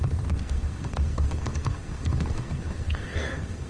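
Typing on a computer keyboard: a run of quick, irregular keystrokes as a short phrase is typed.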